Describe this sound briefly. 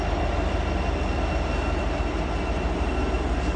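Freight train rolling past at close range: a steady, loud rumble of wheels on rail with faint high ringing tones from the wheels.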